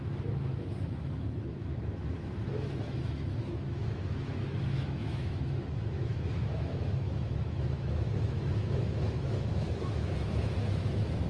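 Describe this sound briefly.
Freight train of covered hopper cars rolling past: a steady rumble of steel wheels on rail, with occasional faint clicks over the rail joints.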